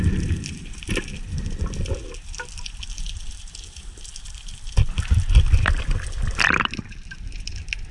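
Underwater handling noise from a freediver working a speared fish on the spear shaft: muffled water movement with scattered knocks and clicks, and a louder rasping burst about six and a half seconds in.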